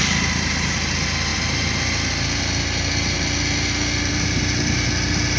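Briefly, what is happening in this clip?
Motor scooter engine running steadily while riding along a road, with a constant hiss of wind and road noise.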